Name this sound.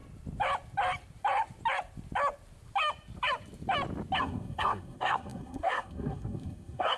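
beagle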